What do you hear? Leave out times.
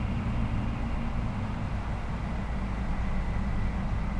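A deep, continuous low rumble that swells and eases in slow waves, with a faint high tone held above it.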